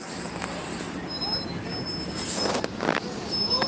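Nova Bus LFSA articulated city bus driving past in street traffic, with engine and road noise. There are a few brief high squeaks and a burst of hiss about two and a half seconds in.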